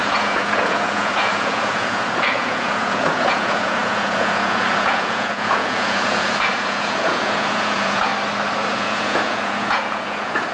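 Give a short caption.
Construction site noise: heavy machinery running steadily, with scattered sharp knocks and bangs of hammering on the steelwork.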